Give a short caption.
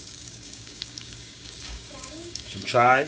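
Duck breast frying skin-side down in butter and olive oil in a skillet: a steady sizzle with a few faint pops.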